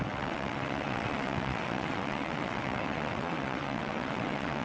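A flood-swollen river rushing past, a steady even noise of fast-moving water.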